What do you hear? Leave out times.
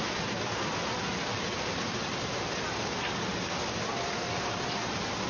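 Steady rushing of a theme-park waterfall in the coaster's artificial rockwork.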